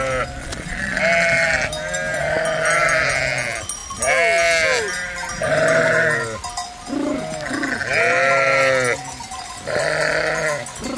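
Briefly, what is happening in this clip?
A flock of sheep and goats bleating, many calls overlapping one after another, some higher and thinner than others.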